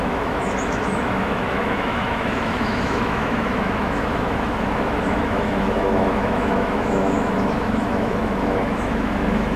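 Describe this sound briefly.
Leonardo AW139 helicopter running on the ground.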